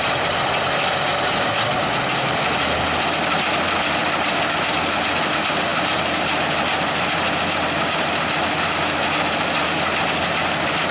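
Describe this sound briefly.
Braud 2065 combine harvester working through barley: its engine running steadily under the clatter of the cutting and threshing mechanism, with a fast, regular clicking.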